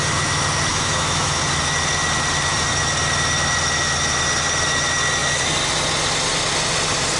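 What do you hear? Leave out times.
1983 Buick Electra Estate's 5-liter V8 idling steadily, heard close up in the open engine bay, with a thin, steady high whine over the low engine hum.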